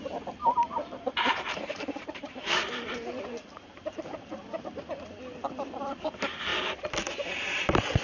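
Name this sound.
chicken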